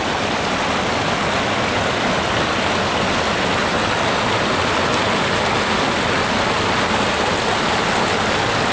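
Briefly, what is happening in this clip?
Rocky creek running with snowmelt.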